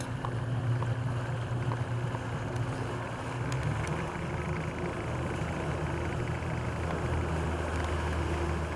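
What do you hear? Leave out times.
Stingray 195LR's 4.3 MPI V6 sterndrive engine running under way while towing a tube, with the rush of the wake and water underneath. The engine note steps to a different pitch a few times.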